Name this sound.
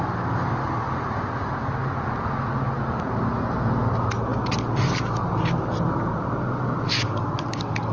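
traffic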